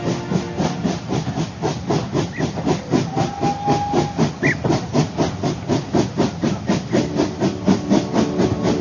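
Steam locomotive running, its exhaust chuffing in quick, even beats over a steady hiss of steam.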